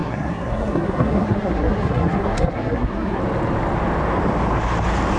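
Steady rush of wind buffeting the action camera's microphone as a stunt scooter rolls fast down a wet asphalt road, mixed with the rumble and hiss of its small wheels on the rough wet surface.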